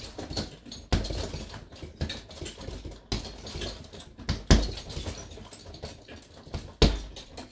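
Bare-knuckle punches hitting a hanging heavy bag in irregular combinations, with a few heavy blows and lighter ones between. The bag's chain is loose at the top, so it jingles after the hits.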